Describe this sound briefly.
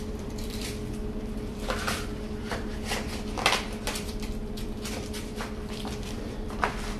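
Soft rustles and scattered short scrapes and clicks of elastic wrist wraps and a lifting belt being handled and wrapped, over a faint steady hum.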